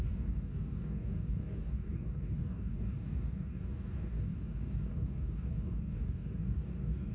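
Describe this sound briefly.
Steady cabin noise of a Boeing 737-800 on final approach, heard from a seat beside the wing: a deep, even rumble of airflow and the CFM56-7B turbofan engines, with a faint high whine that drifts slightly in pitch above it.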